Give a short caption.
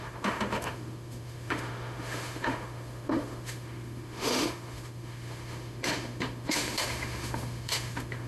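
Buckets of cast lead ingots being handled: a dozen or so separate knocks and clinks as the ingots shift against each other and the plastic buckets and wire handles bump while being lifted off and set onto a scale.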